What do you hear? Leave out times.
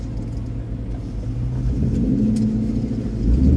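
Ford Mustang engines idling with a steady low rumble.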